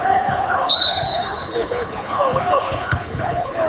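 A basketball bouncing on an indoor gym court amid talk and chatter from players and spectators, with a short high-pitched squeal about a second in.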